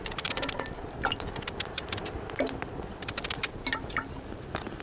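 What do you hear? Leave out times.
Small wood campfire crackling, with frequent sharp pops, under a hanging mess tin, along with the soft scraping and slicing of a knife peeling a potato.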